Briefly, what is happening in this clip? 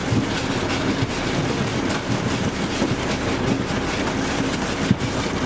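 Tractor engine running while it pulls a sugar beet harvester.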